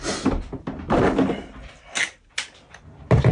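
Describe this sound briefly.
Knocks and thunks of the grey plastic drum housing of a Ridgid K9-204 drain cleaner being handled and seated.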